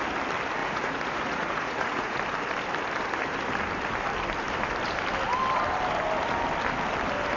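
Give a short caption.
Large audience applauding, a steady, dense clapping that holds at one level throughout.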